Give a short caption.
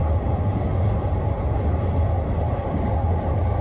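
Steady running noise of a passenger train heard from on board as it travels at speed along an elevated track: an even rush of wheels on rail over a deep rumble, with no clear rhythm of rail joints.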